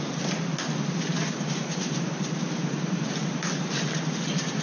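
Sleeved trading cards handled and shuffled by hand: a soft, scratchy rustle with a few light clicks, over a steady low hum.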